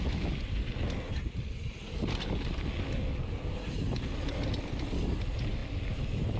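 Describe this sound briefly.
Mountain bike descending a dirt trail at speed: steady wind buffeting the microphone over the rumble of knobby tyres on packed dirt, with small knocks from bumps.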